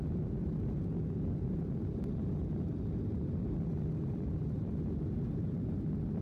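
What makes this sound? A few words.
jet airliner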